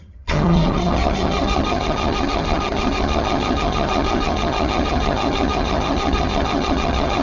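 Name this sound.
tractor engine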